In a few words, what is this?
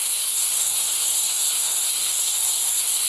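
rocket engine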